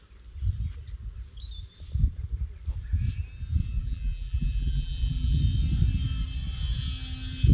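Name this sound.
model plane motor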